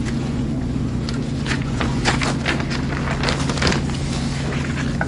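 Room tone: a steady low hum with scattered small clicks and rustles.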